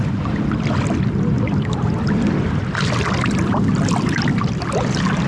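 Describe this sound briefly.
Shallow seawater lapping and sloshing around a camera held right at the surface.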